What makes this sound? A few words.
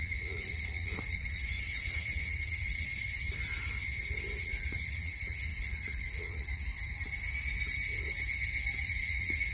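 cicadas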